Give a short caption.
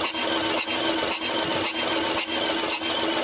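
Diesel engine cranking on its starter motor, with no firing.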